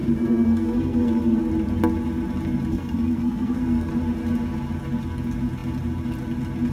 slight rain on the beach recorded in a short tube
(zoom h2, okm)